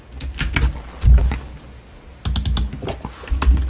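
Typing on a computer keyboard: several short runs of key clicks with brief pauses between them.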